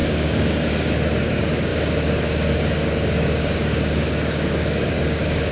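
Piper Archer II's four-cylinder Lycoming O-360 engine and propeller running steadily in flight, heard from inside the cockpit.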